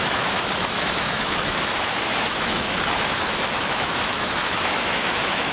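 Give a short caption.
Steady rushing noise with a faint hum underneath: wind and propeller noise on the FPV aircraft's onboard camera microphone in flight.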